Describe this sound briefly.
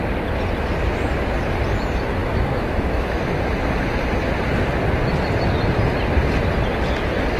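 Steady outdoor ambience: an even, constant rush of noise, heaviest in the lows, with a few faint high bird chirps now and then.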